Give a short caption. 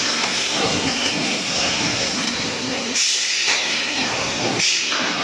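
Wheel rim flash butt welding line running.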